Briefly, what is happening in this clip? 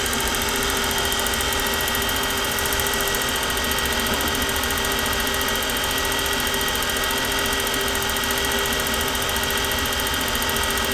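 Film projector running: a steady motor and fan whir with an even hum of several held tones.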